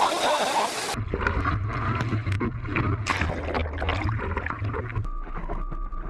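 Rushing surf water and wind buffeting a board-mounted action camera's microphone, heard as a heavy low rumble. About a second in, onlookers' voices give way to the rumble, and a faint steady tone joins it for the last two seconds.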